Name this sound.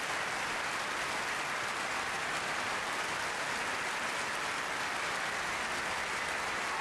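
audience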